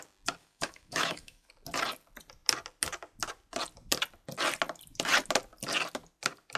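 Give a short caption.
Plastic spoons, a fork and a knife clicking and scraping against a ceramic bowl while stirring and cutting through soft black jelly pudding.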